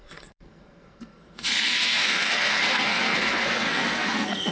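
Ice auger boring through lake ice: a loud, steady rasping noise that starts abruptly about one and a half seconds in and cuts off just before the end.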